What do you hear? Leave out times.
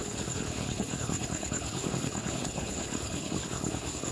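Suzuki GSF600 Bandit's inline-four engine idling unevenly, its note sagging and picking back up several times. The intake boot clamps on the carburetors are left loose, letting in a vacuum leak that makes the idle erratic.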